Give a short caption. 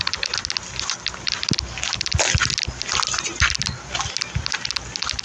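Footsteps crunching through dry grass and dirt: a dense, irregular run of crackles and clicks.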